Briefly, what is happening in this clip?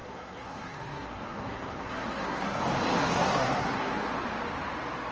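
A car driving past.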